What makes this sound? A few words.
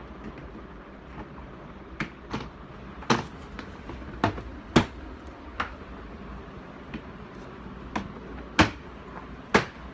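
plastic panels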